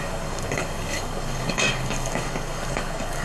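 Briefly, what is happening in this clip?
A hand mixing a wet fish-fry masala paste on a stainless steel plate: scattered squelches and sharp clicks of fingers against the steel.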